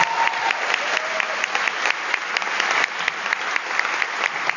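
Audience applauding, with sharp claps close to the microphone at about five a second.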